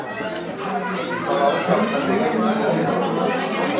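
Several people talking over one another: lively chatter around a table.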